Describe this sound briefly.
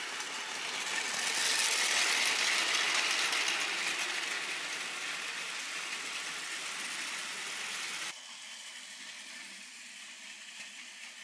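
Plarail Tobu 100 series Spacia toy train running on plastic track: its small battery motor and gears whirring, the wheels rattling over the track joints.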